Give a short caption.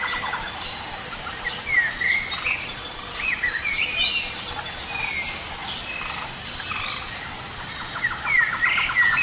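Several birds singing and chirping.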